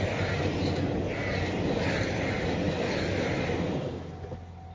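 KiHa 261 series diesel multiple-unit express train passing close by at speed, a loud rushing rumble of running gear and engines. It holds for about four seconds, then fades quickly as the train moves away.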